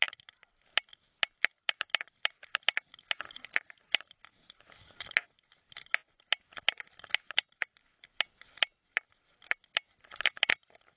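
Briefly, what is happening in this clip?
Irregular crackling, scraping and sharp clicks of a GoPro strapped to a dog's neck, knocking and rubbing against the collar and fur as the dog moves around.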